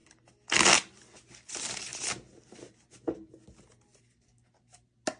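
A deck of tarot cards being shuffled by hand, with two brief rushes of cards about a second and two seconds in. A few light clicks follow as the deck is handled.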